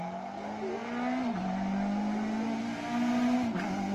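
Citroën C2 rally car accelerating hard at high revs, the engine note climbing and dropping sharply at an upshift about one and a half seconds in, then climbing again and dropping at a second shift near the end.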